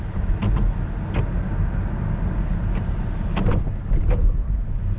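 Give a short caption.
Car driving on wet streets, heard from inside the cabin: a steady low rumble of engine and tyres on the road, with faint pitch shifts as it speeds up and slows, and scattered sharp ticks and knocks throughout.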